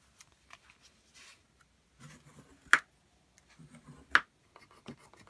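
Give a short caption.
Leather being handled and worked on a wooden workbench: rustling and scraping.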